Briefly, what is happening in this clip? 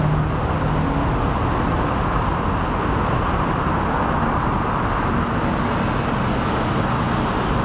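Steady din of city road traffic, a continuous rumble with no pauses, swelling in the bass now and then as heavier vehicles pass.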